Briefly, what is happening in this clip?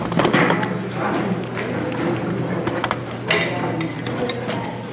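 Indistinct chatter of several people in a large hard-walled room.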